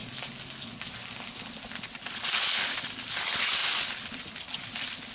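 Bacon-wrapped spring rolls sizzling on an oiled steel fire plate, with two louder surges of sizzling about two and a half and three and a half seconds in as the rolls are pulled apart and turned with tongs onto fresh hot steel.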